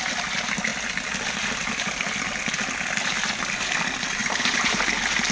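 Water trickling and running in a small, shallow stream, growing slowly louder.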